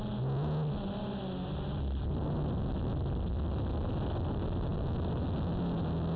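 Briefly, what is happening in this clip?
Blade 350 QX quadcopter's brushless motors and propellers humming loudly, heard from the camera mounted on the drone itself. The hum shifts up and down in pitch several times as the drone holds against the breeze and manoeuvres.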